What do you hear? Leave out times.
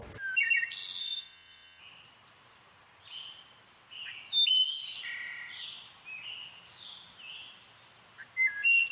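Birds singing.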